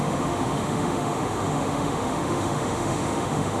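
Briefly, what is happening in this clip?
Electric fan running: a steady, even whir with a faint constant hum underneath.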